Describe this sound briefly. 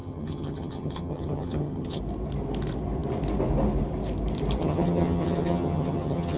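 Yu-Gi-Oh! mega-pack foil wrappers crinkling and tearing as the packs are opened.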